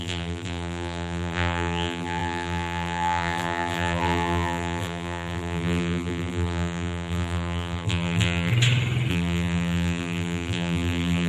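A motor vehicle's engine running close by, growing louder over the second half of the stretch.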